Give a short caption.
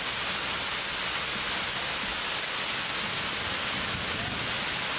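Thunderstorm downpour and gusting wind: a loud, steady rush of rain noise with wind rumbling on the microphone.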